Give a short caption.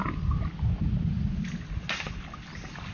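Water splashing and trickling as people wade and dig by hand for lokan mud clams, with scattered sharp clicks and knocks throughout.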